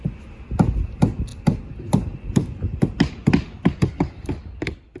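Footsteps thudding on OSB roof decking over a hollow mobile home roof, about two to three steps a second, then cut off suddenly near the end.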